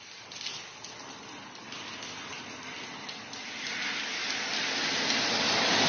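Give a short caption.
Rain falling, with scattered drips and patters on surfaces.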